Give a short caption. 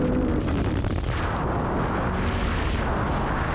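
Two-stroke snowmobile engine under way, its pitch rising and falling with the throttle.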